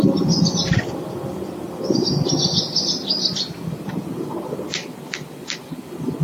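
Barn swallow twittering in two runs of quick high chirps, with a dull thump about a second in, then three sharp clicks near the end.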